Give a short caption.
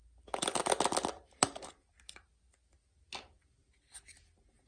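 A hard plastic surprise-egg capsule being handled and pulled open.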